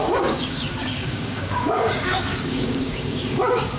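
A dog barking: three short barks, about a second and a half apart.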